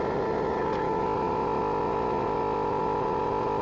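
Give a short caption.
Small 12-volt air pump running steadily on a nearly flat lithium battery, drawing about 65 amps.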